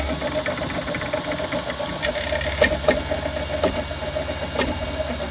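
Homemade 3D printer built from CD-ROM drive mechanisms printing: the stepper motors buzz and whir steadily as they drive the print head and bed, over the low hum of the hot end's cooling fan. A few light clicks come through now and then.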